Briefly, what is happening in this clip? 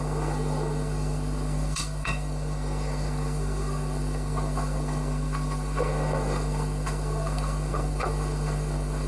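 Light clicks of painting tools knocking on hard surfaces at a watercolour work table.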